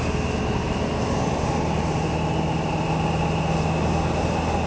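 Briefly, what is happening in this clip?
Light aircraft's piston engine and propeller running steadily in flight, heard from inside the cockpit as a loud, even drone.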